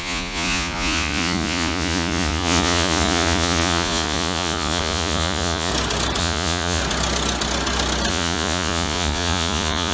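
WW1 Liberty truck's four-cylinder engine turned over on its hand crank by a 24-volt airplane starter, catching about half a second in and settling into a steady idle.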